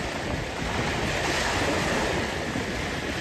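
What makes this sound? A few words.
ocean waves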